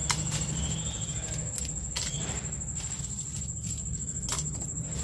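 Dried red chillies dropped by hand into a stainless-steel mixer-grinder jar: four sharp clicks against the metal, over a steady low hum.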